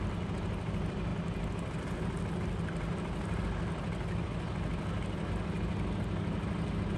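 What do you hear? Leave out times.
Steady low mechanical hum with a few constant low tones, unchanging throughout, over a faint even wash of noise.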